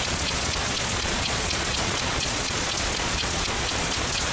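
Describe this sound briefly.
Steady rain falling on wet pavement and puddles, an even hiss with many small drops ticking.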